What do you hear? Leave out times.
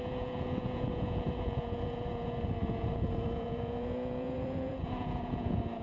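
Aprilia RSV4's V4 engine pulling hard on track, heard from on the bike.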